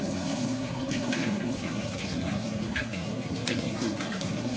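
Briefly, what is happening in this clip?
Kitchen knife cutting along the back of a whole raw fish: a run of small, irregular ticks and crackles over a steady low hum.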